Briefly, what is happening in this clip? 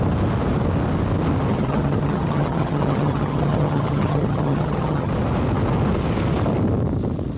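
Wind buffeting the microphone, with road noise from a moving vehicle: a loud, steady rumble.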